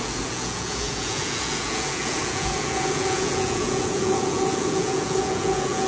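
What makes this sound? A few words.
machine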